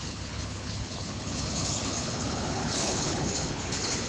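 Road traffic: a vehicle passes close by, swelling to its loudest about three seconds in and fading, over a steady low engine hum.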